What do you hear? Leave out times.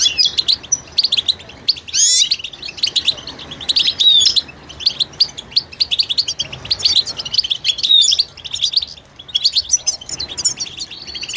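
A group of European goldfinches chattering: a dense, unbroken run of quick, high twittering call notes. These are the excited mating and readiness calls of the kind that rouse silent males to sing.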